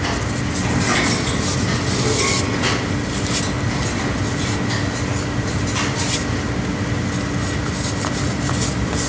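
Scattered light scratches and rustles of a male cockatiel's feet and feathers against a cloth nest lining as he shuffles over his eggs and settles to brood them, over a steady low hum.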